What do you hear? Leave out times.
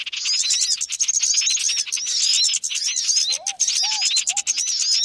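Many small birds chirping rapidly and without pause in a dense chorus of high, arched notes: a lure recording (suara pikat) meant to draw in small wild birds.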